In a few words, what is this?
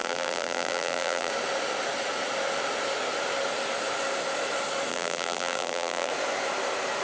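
hair dryer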